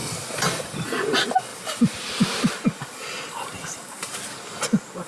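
Lion breathing heavily while feeding on a giraffe carcass: a quick series of short, falling breaths about one and a half to two and a half seconds in and another near the end, with a few sharp clicks.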